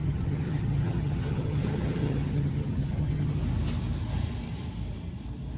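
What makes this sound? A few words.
vehicle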